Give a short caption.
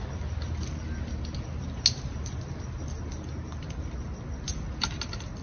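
Amazon parrots cracking pistachio shells in their beaks: scattered small clicks and crackles.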